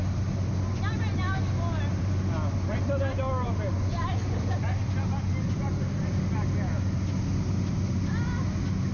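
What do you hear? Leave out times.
Steady engine and propeller drone heard inside the cabin of a small jump plane climbing toward jump altitude.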